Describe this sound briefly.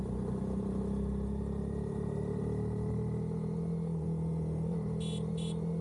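Honda CBR250R single-cylinder motorcycle engine running on the move.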